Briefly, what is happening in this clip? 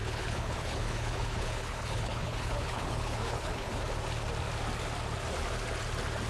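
Small open boat's motor running steadily under way, with a constant low hum. Water rushes along the hull and wind hits the microphone.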